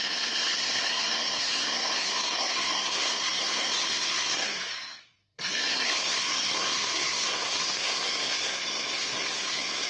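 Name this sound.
food chopper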